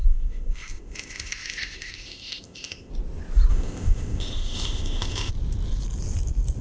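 Knit-gloved fingers scratching and rubbing rough tree bark right up against a microphone: dry, crackly scrapes, busiest in the first few seconds.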